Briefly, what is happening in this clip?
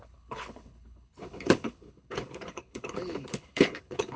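Rummaging through a clear plastic storage drawer unit: hard plastic and small loose objects clicking, clattering and knocking as they are handled and set down.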